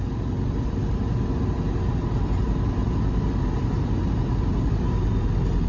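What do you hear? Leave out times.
Cockpit noise of a Colt 100 light-sport aircraft landing.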